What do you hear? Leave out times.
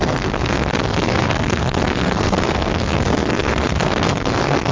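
Flex-wing microlight in flight: its engine and propeller run steadily under a loud rush of wind on the microphone.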